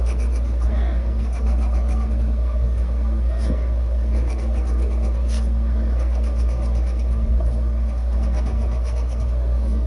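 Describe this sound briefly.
Colored pencil scratching on paper in quiet repeated strokes as leaves are colored in, over a steady low hum.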